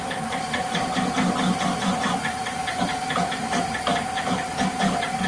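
Wood lathe running with a steady whine and a regular ticking about five times a second, while a skew chisel coated with black spray paint rubs against the spinning oak barrel blank to scuff it for an aged look.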